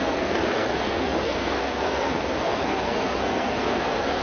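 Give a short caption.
Creek water running steadily over a shallow rocky riffle.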